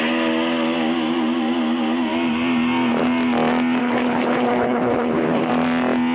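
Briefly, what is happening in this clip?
Sustained amplified instrument notes during a stage soundcheck.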